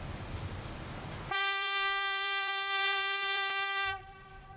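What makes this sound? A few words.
train horn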